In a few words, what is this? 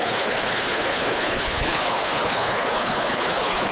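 ocean waves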